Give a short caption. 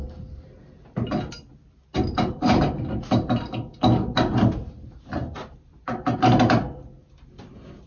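Pipe wrenches tightening threaded steam-pipe fittings.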